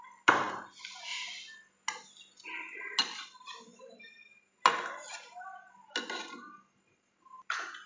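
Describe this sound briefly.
A slotted steel spoon stirring vermicelli in a stainless steel pot of boiling liquid, scraping and clinking against the metal.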